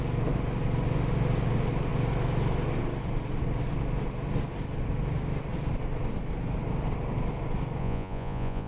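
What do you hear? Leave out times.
Royal Enfield Classic 350's single-cylinder engine running at a steady cruise, heard from the rider's seat along with road noise.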